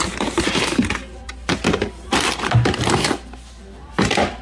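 Hands rummaging through a cluttered drawer of battery blister packs and bagged cables: irregular clicks and knocks of plastic packaging, with rustling plastic bags. A short lull comes about three and a half seconds in, then another cluster of knocks.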